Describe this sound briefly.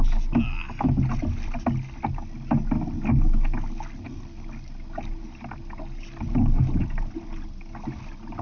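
Water slapping and knocking against a kayak's hull in a long run of irregular bumps and splashes.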